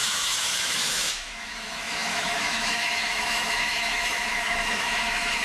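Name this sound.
steam locomotive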